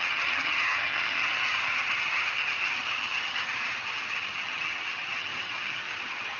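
O scale model train running on the layout: a steady mechanical rattle of wheels and gearing on the track that slowly fades.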